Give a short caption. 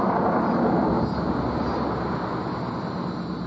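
A road vehicle passing by.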